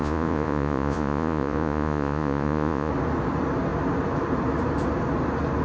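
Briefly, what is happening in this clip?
Steady cabin drone of an Airbus A321 in flight: engine noise and airflow over the fuselage, an even rush with a low steady hum and no changes in level.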